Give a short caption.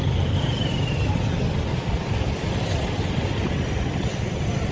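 Road traffic on a busy seafront street: a steady rumble of passing cars and motorbikes.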